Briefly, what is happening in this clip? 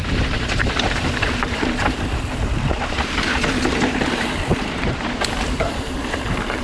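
Mountain bike riding fast down a dirt trail, heard from a GoPro Hero 8 on the bike or rider: wind buffeting the camera microphone with a steady low rumble, over tyre noise and many small clicks and knocks of the bike rattling over the ground.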